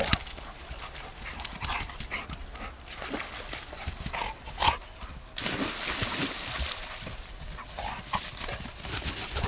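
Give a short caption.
Yellow Labrador retrievers splashing through shallow water and scrambling up a muddy bank, with dog noises among the splashing.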